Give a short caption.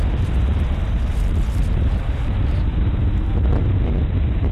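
Loud, steady wind rush and rumble from a radio-controlled Extra 330S aerobatic model airplane in flight, as picked up by a camera riding on the plane.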